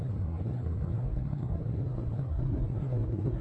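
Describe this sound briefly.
Steady low rumble at an even level throughout.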